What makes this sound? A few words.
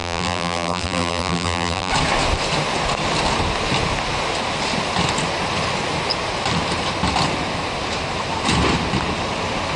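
wind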